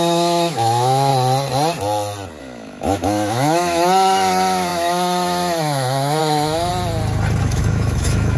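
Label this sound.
chainsaw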